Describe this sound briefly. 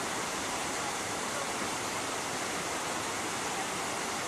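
Dzhur-Dzhur waterfall pouring onto rocks in a steady, unbroken rush of falling water.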